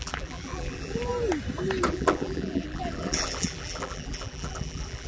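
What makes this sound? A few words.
voices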